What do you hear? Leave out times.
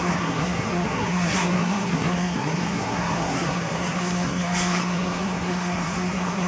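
A steady low hum.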